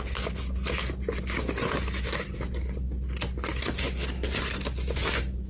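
Plastic-wrapped packaging and cardboard crinkling and rustling as it is handled, with irregular crackles and light taps.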